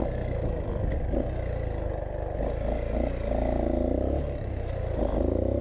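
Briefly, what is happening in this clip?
Dirt bike engine running under way, its revs rising and falling with the throttle, with wind buffeting the microphone.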